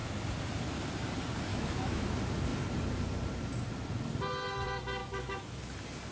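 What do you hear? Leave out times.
Vehicles ploughing through knee-deep floodwater on a street, a steady wash of splashing water and engine hum.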